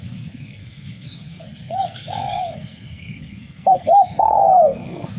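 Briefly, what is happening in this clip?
A dove cooing over and over, likely the decoy dove used to lure wild doves. A few faint short coos come first.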